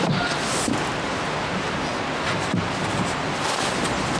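Shoes shuffling and stepping on stone patio paving, with a few light knocks spread out and a sharper one near the end, over a steady background hiss.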